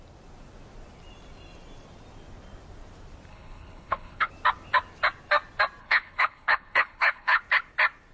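Hen turkey yelping: a fast, even run of about fourteen loud, short yelps, starting about four seconds in and lasting some four seconds.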